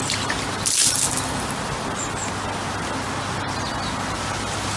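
Water poured from a plastic jug into a shallow dish, with one short splash about a second in, over a steady low hum.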